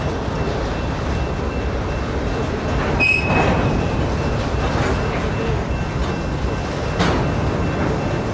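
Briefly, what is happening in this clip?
Empty covered hopper cars of a grain train rolling slowly past: a steady rumble of wheels on rail.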